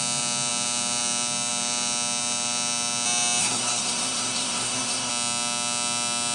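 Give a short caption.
AC TIG welding arc on aluminum plate: a steady, loud electric buzz with many evenly spaced tones.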